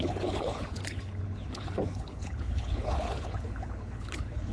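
Paddling a plastic kayak: a few paddle strokes dip and splash in the water, over a steady low rumble of water moving along the hull.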